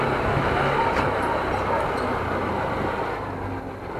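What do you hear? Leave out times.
Motorcycle engine running while riding.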